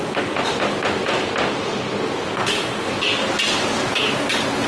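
A metal spatula clanking against a steel wok while stir-frying fried rice, in sharp irregular strikes about two or three a second, over a steady background hiss.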